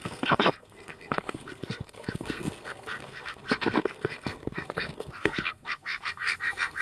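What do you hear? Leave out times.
A white domestic duck quacking close up while she begs excitedly for peas.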